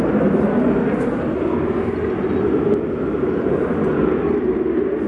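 Fighter jets taking off in the distance: a steady, deep rush of jet engine noise.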